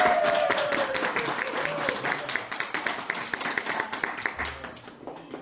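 Small group of guests applauding, with a long whoop and cheering voices at first; the clapping thins out and dies away near the end.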